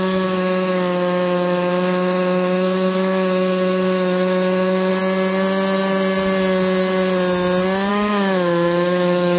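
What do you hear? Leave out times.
Holzfforma G660 chainsaw, a Stihl MS 660 clone with a two-stroke engine, running flat out under load as it rips lengthwise through Eastern red cedar in a chainsaw mill.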